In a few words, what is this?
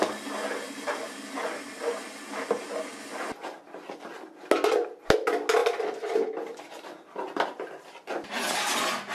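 scraping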